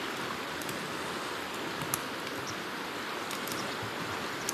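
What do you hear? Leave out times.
Steady rushing of stream water with scattered small crackles from a campfire.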